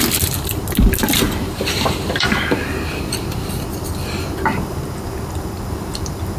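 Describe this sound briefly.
Irregular clicks, clatters and crunchy rustling of things being handled in a small enclosed space.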